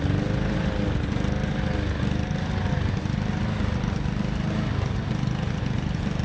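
Small four-stroke lawn mower engine running steadily at a constant speed, lubricated with lard in its crankcase instead of motor oil.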